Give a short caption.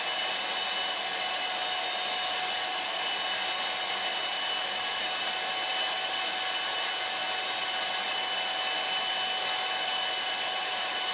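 Electric hand mixer running at a constant speed, its beater whipping instant cappuccino, sugar and hot water into dalgona foam in a small glass jar: a steady motor whine with two held pitches over a hiss, with no change in speed.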